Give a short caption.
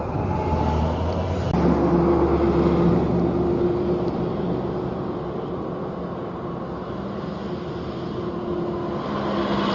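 Heavy diesel trucks driving past on a highway, engine drone and tyre noise, among them a FAW JH6 tractor unit hauling a Hitachi excavator on a lowbed trailer; a vehicle horn sounds.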